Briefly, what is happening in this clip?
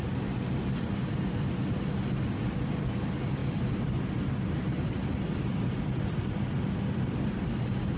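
Steady cabin drone inside an Airbus A321-100 descending on approach: engine and airflow noise heard from a seat beside the engine. It is a low, even hum with a faint steady tone above it.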